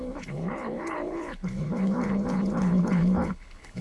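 Domestic cat's low, wavering, drawn-out vocalizing as it bites at hanging cured meat, with a long call in the middle and a brief break near the end.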